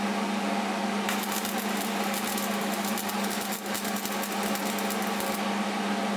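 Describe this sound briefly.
Abrasive power tool working the steel head of a hammer, in edited stretches: a steady hum with hiss.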